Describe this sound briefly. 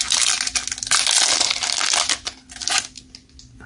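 Foil trading-card booster pack wrapper being torn open and crinkled by hand.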